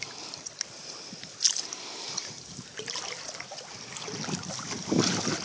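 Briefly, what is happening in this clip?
Shallow seawater sloshing with small splashes and clicks as a gill net is handled and lifted by hand.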